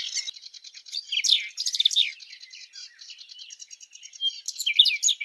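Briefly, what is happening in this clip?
Birds chirping.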